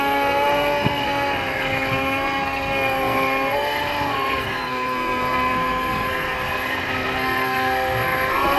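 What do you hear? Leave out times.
Radio-controlled swing-wing model plane's motor droning steadily as the plane flies overhead.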